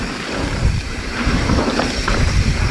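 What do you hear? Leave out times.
Mountain bike riding down a dirt singletrack: wind rushing over the microphone, with tyres on dirt and the bike rattling over bumps in frequent short knocks.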